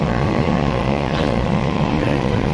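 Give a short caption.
Taiwan Railway EMU3000 electric multiple unit running into the station alongside the platform.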